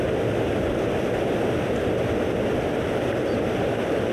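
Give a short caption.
Canal water rushing through the gap where a temporary dam has just been removed, flowing back into the drained basin.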